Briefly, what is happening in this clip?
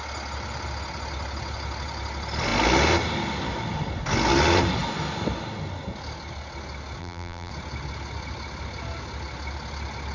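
Kenworth T300 roll-back tow truck's diesel engine idling with a steady low rumble.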